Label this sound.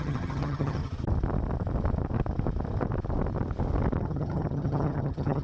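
motorcycle engine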